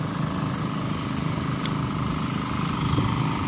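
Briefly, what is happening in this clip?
Small diesel engine of a turtle tiller (paddy hand tractor) running steadily, an even low drone.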